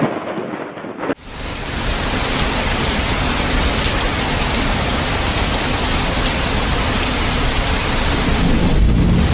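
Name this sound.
rain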